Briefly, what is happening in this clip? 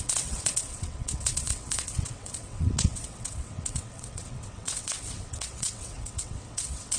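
Handheld sparkler-type firework crackling and spitting in a fast, irregular run of sharp pops.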